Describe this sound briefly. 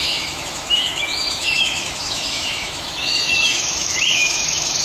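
Small birds chirping and twittering, a dense run of short high calls, with stretches of high insect trilling mixed in.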